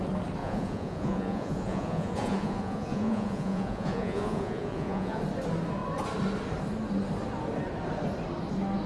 neoscenes: Central Station food court